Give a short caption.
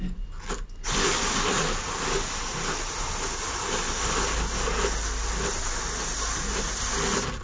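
A hand-cranked drum carder turning, its carding cloth brushing through a layer of blue-faced Leicester wool.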